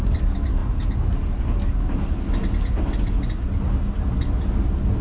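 Steady low rumble of the Green Line Express passenger train running, heard inside the carriage, with a few faint clicks from a plastic food tub being handled.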